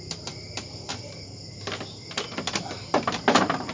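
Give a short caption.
Insects chirring steadily at a high pitch.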